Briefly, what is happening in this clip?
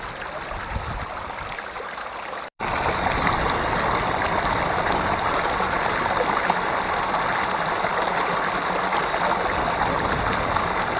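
Small mountain stream pouring over a rock ledge into a pool: a steady rush and splash of falling water.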